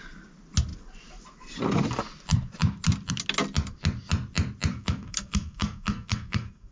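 Hammer tapping river stones down into wet cement: a fast, even run of sharp taps, about five a second, starting a couple of seconds in and pausing briefly near the end. Before that there is a single knock and a short scrape.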